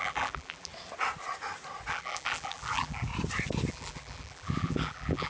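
A 15-year-old Labrador retriever panting, then rolling on his back on grass, with louder irregular rustling and scuffing from about halfway through.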